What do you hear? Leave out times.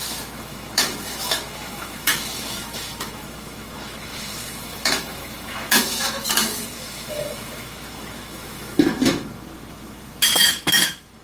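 Metal spatula clinking and scraping against a steel wok while stirring simmering chicken adobo.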